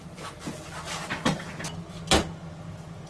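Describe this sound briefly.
A few light knocks and clicks of kitchenware being handled, spaced irregularly.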